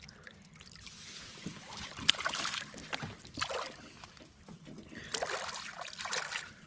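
Small blue catfish splashing and thrashing at the water's surface beside the boat as it is landed by hand, in two spells of splashing, about one and a half seconds in and again about five seconds in, with a sharp click in the first.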